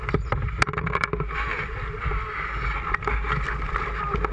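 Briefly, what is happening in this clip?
Rushing, gurgling water of a shallow river riffle heard from a boat running through it, with low wind rumble on the microphone and occasional sharp knocks.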